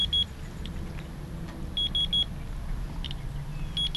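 Inspector handheld Geiger counter clicking irregularly as it counts radiation, with a quick run of four high beeps every two seconds. A steady low rumble runs underneath.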